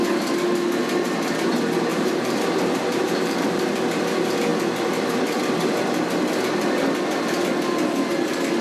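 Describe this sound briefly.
Electric cogwheel railcar of the Zugspitze rack railway running on the track, heard from inside the cab.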